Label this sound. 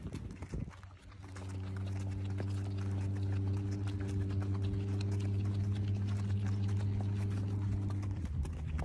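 horse hooves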